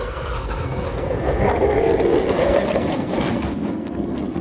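Eurofighter Typhoon's twin EJ200 turbofan engines passing overhead in a flying display: a loud rushing jet noise that swells to a peak, crackling, about two to three seconds in, then fades.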